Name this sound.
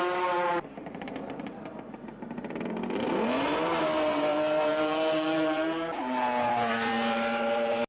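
motorcycle engine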